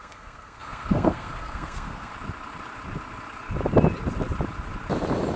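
Vehicle engines running at a street accident site, a steady rumble with a faint hum. There are two louder short bursts, about a second in and about four seconds in.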